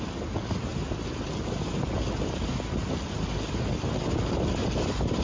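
Wind buffeting the microphone at the bow of a moving wooden river boat, over a steady low rumble from the boat and the water.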